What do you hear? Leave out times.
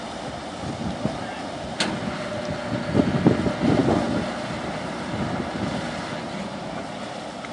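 Steady rush of churning water and wind as a large steamship car ferry backs into its slip.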